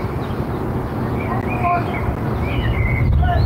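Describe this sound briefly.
Several songbirds chirping and whistling in short, scattered calls.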